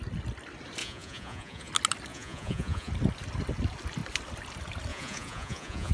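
Hiking boot footsteps on a wet, stony trail running with shallow water: irregular splashy scuffs and thuds on the rocks, with a quick cluster of sharp clicks about one and a half seconds in.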